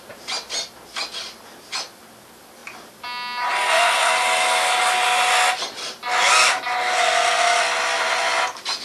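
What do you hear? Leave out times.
The electric drivetrain of a 1:18 scale Chevrolet K10 RC truck, motor and gears whining as it is driven in spurts. It gives a raspy, steady-pitched whine.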